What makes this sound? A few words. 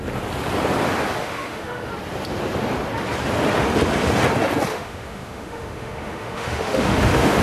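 ocean waves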